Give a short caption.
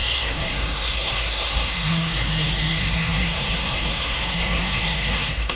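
Syma S107G toy RC helicopter hovering, its small electric motors and rotors making a steady high whine that shifts slightly in pitch.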